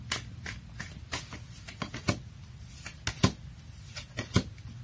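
Tarot cards being shuffled and handled to draw a clarifier card: soft, irregular clicks and taps of card stock, spaced unevenly.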